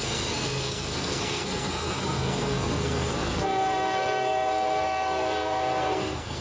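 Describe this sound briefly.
CSX freight train passing behind GE diesel locomotives, their engines running with a steady low drone.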